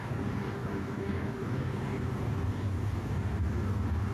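Low, steady drone of a car ferry's engines and propellers working as the vessel comes in to dock, growing a little louder about halfway through.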